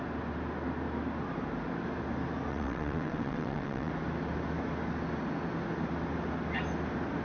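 Diesel railcar train's engines running steadily while it stands at the platform, a constant low hum and rumble. A short high chirp sounds once about six seconds in.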